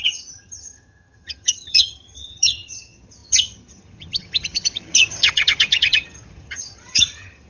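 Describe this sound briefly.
Caged kecial kombo singing in bursts of sharp chirps and fast rattling trills.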